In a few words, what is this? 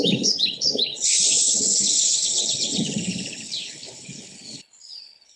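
bird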